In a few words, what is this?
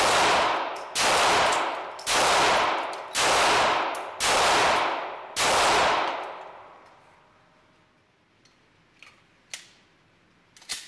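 pistol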